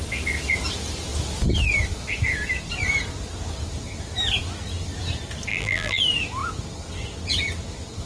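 Small birds chirping: short, quick falling chirps repeated every second or so, over a steady low rumble. A single thump stands out about one and a half seconds in.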